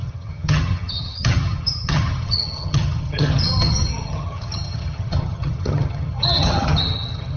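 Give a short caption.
A basketball game on a hardwood gym floor: the ball bouncing in repeated sharp knocks and sneakers squeaking in short high chirps, echoing in the large hall.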